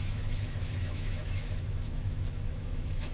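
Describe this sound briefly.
A wooden spatula stirring and scraping through thick custard in a metal pan.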